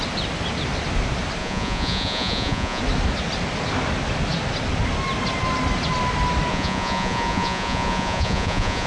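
Outdoor ambience dominated by wind buffeting the microphone, with faint high chirps scattered through it. From about halfway, a long faint tone of unclear origin slides slowly lower for a few seconds.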